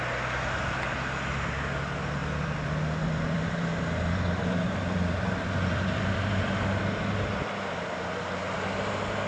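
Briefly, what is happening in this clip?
Scania 4-series V8 diesel truck pulling a heavy oversize-load trailer, its engine working under load. The engine note steps up and down in pitch several times and grows steadily louder as the truck approaches.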